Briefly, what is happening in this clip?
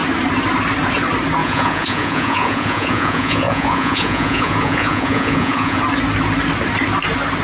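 A person eating: irregular sharp clicks and smacks of chewing, over a steady low hum.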